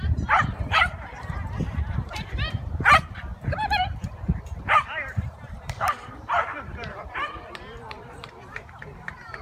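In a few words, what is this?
dog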